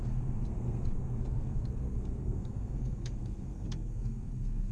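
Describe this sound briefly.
Cabin sound of a VW CC with the 160 hp 1.4 TSI twincharged engine under way.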